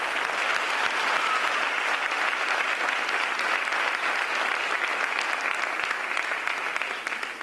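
Audience applauding with dense, steady clapping that fades out near the end.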